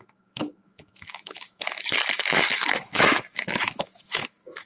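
Hockey card pack's wrapper being torn open and crumpled in the hands: a dense burst of crinkling about two to three and a half seconds in, with lighter scattered crackles before and after.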